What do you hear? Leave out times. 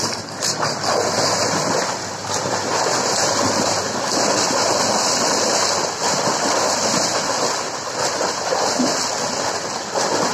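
Water splashing as a swimmer swims front crawl with fins: steady splashing from the arm strokes and the finned kick, with louder splashes at irregular moments.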